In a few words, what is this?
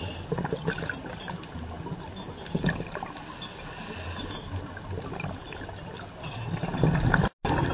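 scuba regulator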